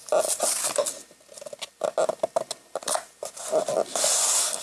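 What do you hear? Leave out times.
Hands rubbing and smoothing damp, Mod Podge–glued paper flat onto a binder cover, a dry brushing rub over the paper.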